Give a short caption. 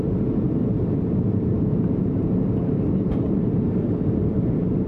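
Cabin noise of a Boeing 737-500 in flight, heard from a window seat over the wing: a steady rush of airflow and the CFM56-3 turbofans running.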